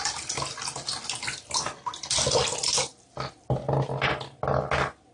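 Mini 12 V DC brushless submersible water pump running on 5 V USB power in a sink, its jet splashing in uneven surges over a low steady hum; pretty loud even at 5 volts. The sound cuts off suddenly near the end.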